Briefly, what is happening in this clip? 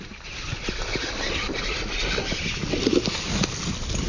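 Knocks, bumps and rustling of someone moving about and handling gear on a bass boat's carpeted deck, over irregular low rumbling.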